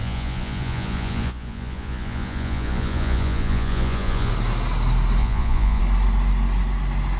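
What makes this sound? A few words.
bus engine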